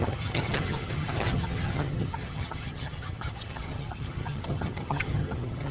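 Clothing rustling and rubbing against a hand-held camera microphone inside a car, with scattered small clicks and dull handling thumps over a steady low cabin rumble.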